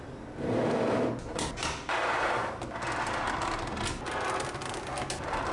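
Small magnetic balls clicking sharply against each other, with bouts of rattling and scraping as they are handled and slid into place.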